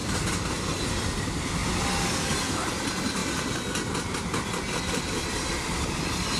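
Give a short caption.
Freight cars of a manifest train (boxcars and covered hoppers) rolling past close by: a loud, steady rumble of steel wheels on rail with rapid clicking over the joints, and a faint high squeal from the wheels coming and going.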